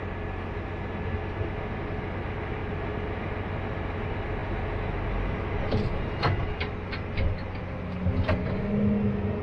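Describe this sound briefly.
Tractor engine running steadily, heard from inside the cab.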